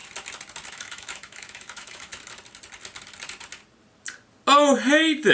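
Rapid typing on a computer keyboard: a steady patter of key clicks lasting about three and a half seconds. A man's voice comes in about four and a half seconds in and is the loudest sound.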